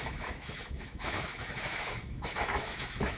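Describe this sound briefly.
Hands digging through polystyrene packing peanuts in a cardboard box: a continuous crinkly rustle of foam pieces shifting against each other.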